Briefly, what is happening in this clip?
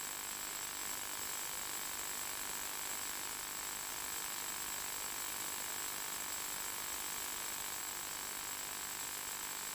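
Steady static hiss with a constant thin high-pitched whine, unchanging throughout: noise on the audio channel of an analog FPV video downlink.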